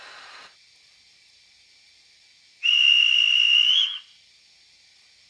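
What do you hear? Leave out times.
Model railway departure sounds.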